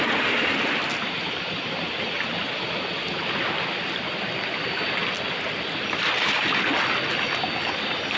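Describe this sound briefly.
Fast-flowing muddy river rushing steadily past rocks on the bank.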